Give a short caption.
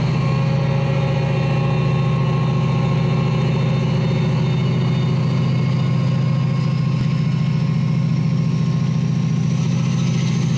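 Class 68 diesel locomotive's Caterpillar V16 engine working hard as the train pulls away from the platform.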